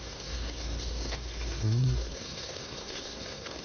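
Beef rib meat sizzling on a grill pan, a steady frying hiss with faint pops. About two seconds in there is a brief low hum.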